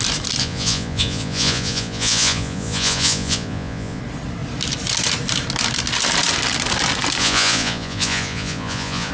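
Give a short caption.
Wax paper crinkling as a sheet is laid over a ball of pie dough.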